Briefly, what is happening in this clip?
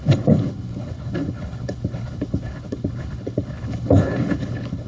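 Hands handling sheets of craft paper on a wooden desk: card sliding and rustling, scratchy strokes and scraping, with scattered light taps and knocks on the tabletop.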